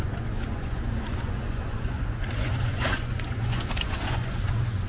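A car engine idling with a steady low hum, under the rustle of bags being packed into an open car boot. There is a single sharp knock about three seconds in.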